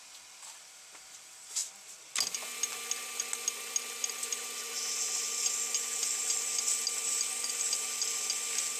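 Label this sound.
lathe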